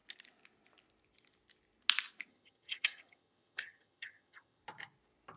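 Scattered sharp clicks and taps of metal parts as a Unity optic mount is worked loose from a rifle's rail. The loudest clicks come about one and a half and two and a half seconds in.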